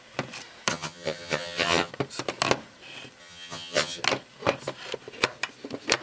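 An irregular run of clicks, taps and knocks as the plastic and metal parts of a disassembled Hudson Mad Max airsoft double-barrel shotgun are handled and fitted back together on a wooden table.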